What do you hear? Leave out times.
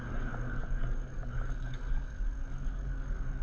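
Spinning reel being cranked to bring in a hooked fish, over a steady low rumble.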